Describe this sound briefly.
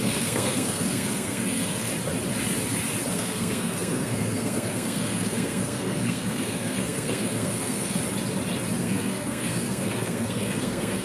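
Chunks of meat sizzling steadily as they fry in hot oil in a wok.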